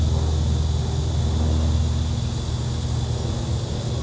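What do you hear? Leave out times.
Outdoor background.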